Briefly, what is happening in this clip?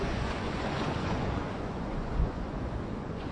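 Surf washing in over the shallows of a sandy beach, with wind buffeting the microphone.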